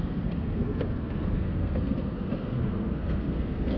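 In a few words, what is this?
motorcycle exhaust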